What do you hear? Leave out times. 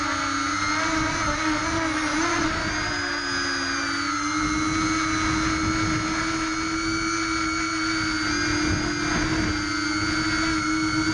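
Brushless motors and propellers of a scratch-built H-frame quadcopter in flight, heard through the camera mounted on the frame.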